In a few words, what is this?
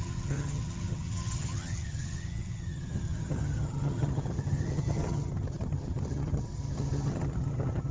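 motorcycle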